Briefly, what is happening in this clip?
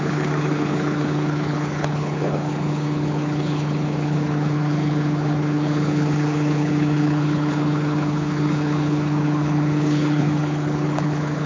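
A steady low engine hum.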